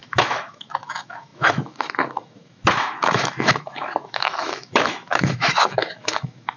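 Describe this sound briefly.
Irregular rustling and crackling of dry leaves, grass and twigs being handled and trampled on a forest floor, broken by several sharp snaps and cracks.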